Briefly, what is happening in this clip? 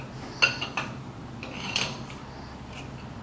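Scattered light metallic clinks and taps of steel tools and bolt-on alignment bars being handled at the joint of a machine's bed sections.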